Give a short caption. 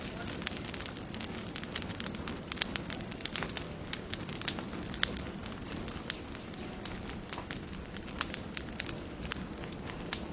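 Open brushwood fire of dry twigs burning fiercely: a steady rush of flame with frequent sharp crackles and pops throughout.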